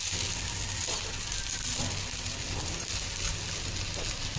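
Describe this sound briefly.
Ragi adai dough sizzling faintly on a hot dosa griddle while fingers pat it out thin, with scattered small crackles.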